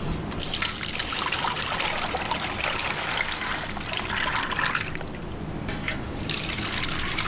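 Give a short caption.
Beaten eggs pouring through a wire-mesh strainer into a metal bowl.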